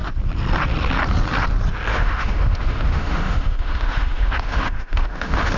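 Hockey skate blades scraping the ice in a steady rhythm of strides during a fast skating lap, over a heavy low rumble of air across the moving microphone.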